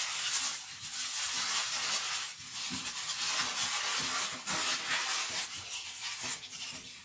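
Aluminium foil crinkling and rustling as hands roll it tightly around a log and twist its ends. The crackling is continuous and dies away near the end.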